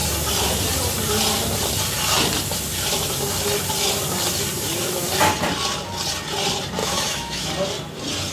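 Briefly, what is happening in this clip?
Long metal spatula stirring and scraping gram flour mixture around a large iron kadai.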